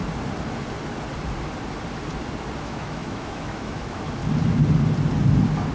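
Steady heavy rain, then thunder from about two-thirds of the way in: a low rolling rumble that swells in a few pulses.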